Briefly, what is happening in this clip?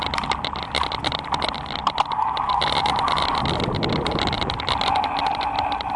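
Electric mountain bike ridden over a rough dirt and gravel track. The assist motor gives a steady whine that wavers up and down in pitch, over the constant rattle and knocking of the bike on the bumps.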